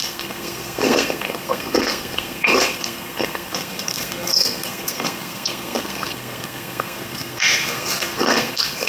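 A person chewing and crunching food taken from a spoon, close to the microphone, in soft irregular bursts. Two sharp clicks stand out, one about a third of the way in and one near the end.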